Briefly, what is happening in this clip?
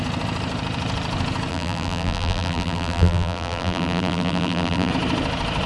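Small Honda four-stroke outboard motor running steadily at slow trolling speed.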